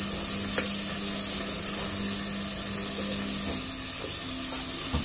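Pancit guisado (noodles with chicken, carrots and celery) frying in a steel pot, with soy sauce being poured in: a steady sizzle throughout.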